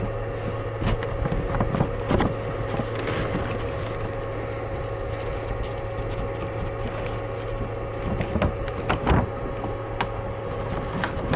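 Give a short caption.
A hand rubbing and pressing a self-adhesive magnetic sheet flat onto a 3D printer's bed.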